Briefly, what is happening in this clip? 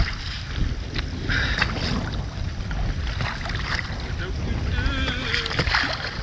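Wind rumbling steadily on the microphone of a small inflatable boat on a choppy sea, with water slapping and splashing against the hull. A few short vocal sounds break in now and then.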